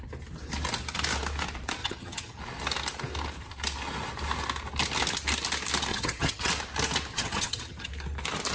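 Plastic bag of shredded cheddar crinkling and rustling as the cheese is shaken out of it into a pot: a dense run of small crackles that picks up after about a second.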